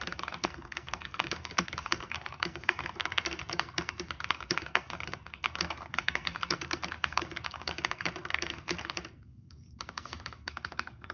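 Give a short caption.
Mechanical keyboard with cream keycaps being typed on: creamy, poppy keystrokes. A few single key presses.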